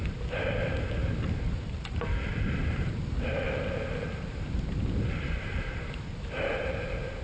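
Low wind rumble on the microphone of a bicycle climbing a paved road, with the rider's hard breathing coming in rhythmic breaths every second or two. A single light click a little over one and a half seconds in.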